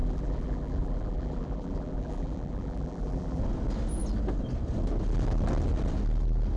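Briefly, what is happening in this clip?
Car driving through town, heard from inside the cabin: steady engine and road rumble.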